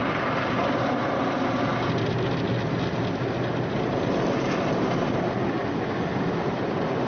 carwash, autowäsche, petrolstation
Berlin, Germany, 2 March, 08:55